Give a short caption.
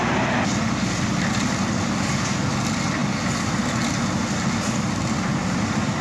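JCB 3DX backhoe loader's diesel engine running steadily under load as the backhoe arm digs and swings topsoil.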